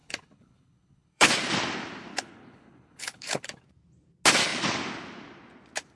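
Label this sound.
rifle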